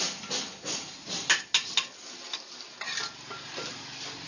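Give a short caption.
Steel bricklaying trowel clinking and scraping against mortar and hollow clay bricks, with irregular sharp taps as bricks are set in place.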